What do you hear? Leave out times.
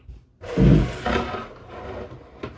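Pieces of a toy diorama set being handled and set in place on a desk.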